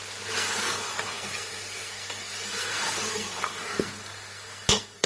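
Beef and potato pieces sizzling in oil in a metal pot as they are stirred with a spatula, the sizzle swelling with the stirring strokes. Near the end, two sharp knocks in quick succession.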